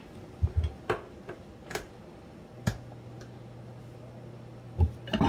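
Scattered light clicks and taps from handling a measuring spoon and a pepper container while measuring pepper, with a louder knock near the end. A faint low hum comes in about three seconds in.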